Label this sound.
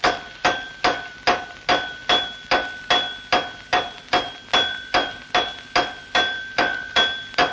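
mortar and pestle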